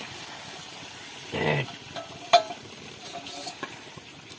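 Metal cookware handled over a wood fire: a short scrape about a second in, then a sharp metallic clink with a brief ring, and a fainter ring a second later. A low steady hiss of the fire and frying food runs underneath.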